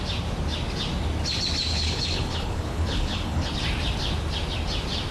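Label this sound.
bird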